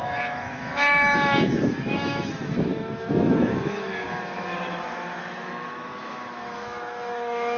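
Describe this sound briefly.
Snowmobile engine revving hard through deep powder, its pitch rising and falling as the throttle opens and eases.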